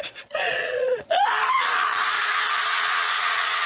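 A dog screaming while it is held and restrained. It gives a couple of short cries, then about one and a half seconds in one long, loud scream held at a steady pitch.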